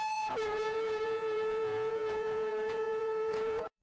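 Conch shell (shankh) blown in one long, loud note: it sounds on a higher overblown note for about half a second, drops to a lower steady note and holds it, then cuts off suddenly near the end.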